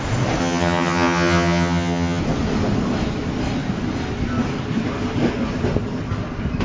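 An SU42 diesel-electric locomotive passing close by as it draws into the station, loudest as it goes past about a second or two in. Double-deck passenger coaches follow, rolling past with a steady hum and a few sharp wheel clicks on the rails near the end.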